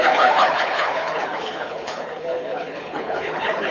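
A live audience laughing and chattering, many voices overlapping and slowly dying down.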